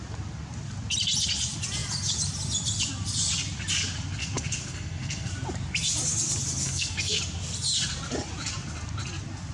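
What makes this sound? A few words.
monkey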